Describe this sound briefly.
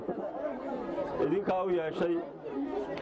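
Speech only: a man speaking continuously into a handheld microphone.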